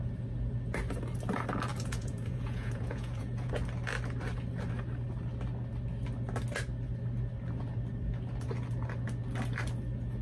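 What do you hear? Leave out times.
Hands handling a cardboard toy box and its plastic packaging: scattered clicks, taps and crinkling.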